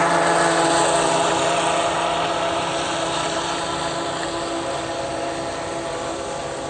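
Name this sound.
RC boat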